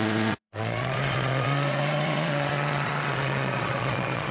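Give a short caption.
Snowmobile engine running at a steady cruising speed, heard from the rider's seat.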